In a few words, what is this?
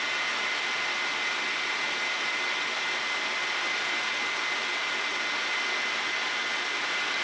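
metal lathe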